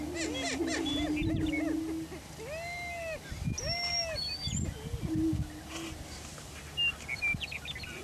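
Male greater prairie chickens displaying on a lek: low, hollow booming notes held for a second or two, overlapping arching whoop-like calls, and a few low thumps.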